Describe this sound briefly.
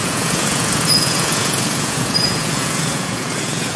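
Steady outdoor background noise.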